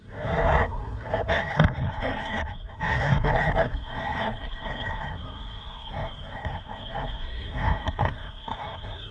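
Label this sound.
wind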